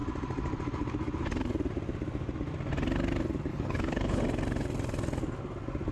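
Mini bike's small engine running under way, its pitch rising and falling with the throttle around the middle.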